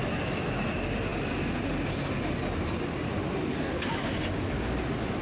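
City street traffic: a steady low rumble as a large SUV passes close and an electric tram approaches on its rails, with a faint high whine that climbs near the end. A single sharp click comes about three and a half seconds in.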